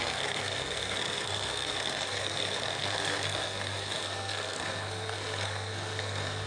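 Electric hand blender with a chopper-bowl attachment running steadily, chopping a thick mixture of pitted dates, mustard, lemon juice and oil into a sauce. The motor gives a constant high whine over a low hum and stops near the end.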